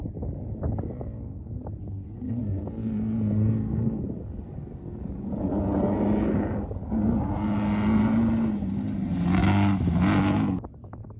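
Off-road desert race buggy's engine coming up and passing close, its pitch rising and falling with the throttle, with a rushing noise over it. The sound drops off suddenly near the end.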